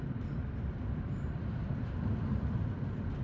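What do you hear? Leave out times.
Inside a Class 156 diesel multiple unit on the move.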